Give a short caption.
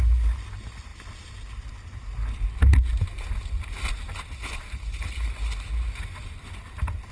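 Wind buffeting an action camera's microphone in gusts, with water rushing and splashing around a kiteboard planing through chop. Sharp slaps of spray hit the camera now and then.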